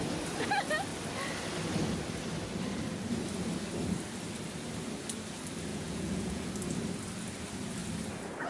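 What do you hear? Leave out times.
Steady heavy rain from a tropical storm falling on a wooden deck.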